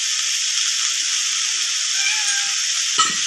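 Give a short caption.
Shredded vegetables and grated coconut sizzling steadily in a non-stick pan as a wooden spatula stirs them.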